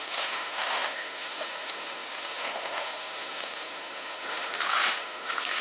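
Moss being pulled and rubbed off a tree trunk by hand: short bursts of dry rustling and tearing near the start and again about five seconds in, over a steady faint hiss.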